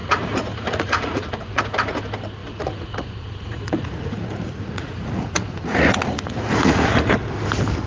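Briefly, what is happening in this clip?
A car's starter being tried off a portable 12 V jump starter clamped to the battery, giving a run of uneven clicks and knocks over a steady low hum.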